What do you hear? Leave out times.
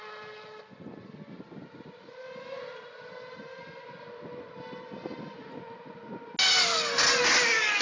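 Formula 1 cars' 2.4-litre V8 engines running at high revs around the circuit.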